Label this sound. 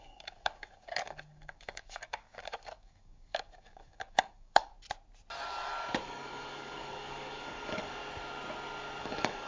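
toy fan motor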